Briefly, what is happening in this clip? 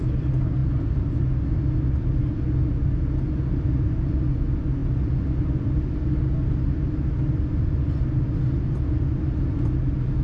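Steady low rumble with a steady hum inside the cabin of a Boeing 787-9 taxiing on the ground, its engines running at low power.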